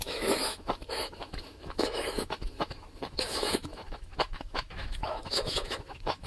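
Close-miked slurping of noodles from a spicy soup, loudest at the very start, followed by repeated wet chewing and mouth sounds.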